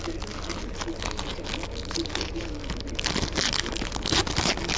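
Trading-card packs and cards being handled: wrapper crinkling and tearing and cards rustling in short, sharp strokes, with a cluster of louder crackles around four seconds in.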